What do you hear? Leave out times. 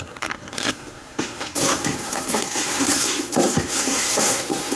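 Cardboard shipping box being handled and its flaps folded open: rustling and scraping of cardboard, with several light knocks.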